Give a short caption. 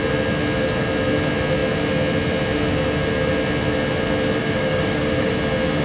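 Steady cabin noise of a jet airliner climbing after takeoff: engine and airflow noise heard inside the passenger cabin, with a steady hum of a few held tones.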